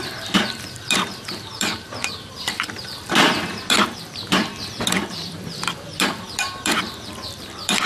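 A metal spoon mixing sliced pork and mushrooms in marinade in a glass bowl, clinking against the glass in irregular sharp knocks, roughly two a second.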